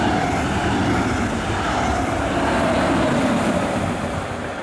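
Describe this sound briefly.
Double-deck regional push-pull train, with a DB class 143 electric locomotive pushing at the rear, passing by on the rails.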